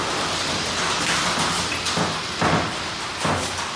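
Honey frame being uncapped with a capping scratcher: a faint scratching of wax cappings, with a few light knocks as the wooden frame is handled against the tub.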